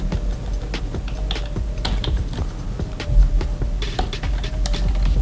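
Typing on a computer keyboard: irregular key clicks while code is being edited.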